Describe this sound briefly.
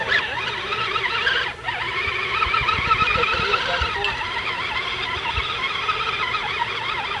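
Electric motor and drivetrain of a radio-controlled crawler truck whining as it drives through mud.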